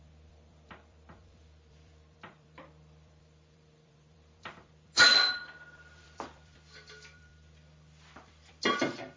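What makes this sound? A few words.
steel blade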